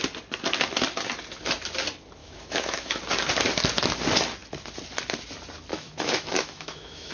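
A padded mailer envelope and the plastic bags inside it crinkling and rustling as they are handled and opened, in several bursts with short pauses between.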